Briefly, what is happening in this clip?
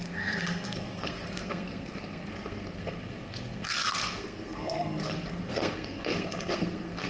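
Close-up eating sounds: soft chewing of watered rice (panta bhat) eaten by hand.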